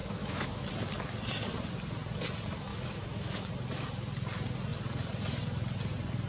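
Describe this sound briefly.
A steady low hum like a distant motor, with scattered short rustles and clicks from dry leaves.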